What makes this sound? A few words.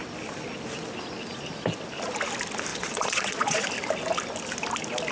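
water splashing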